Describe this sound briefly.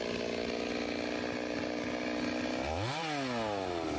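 Stihl MS 382 two-stroke chainsaw cutting through a rain tree's trunk.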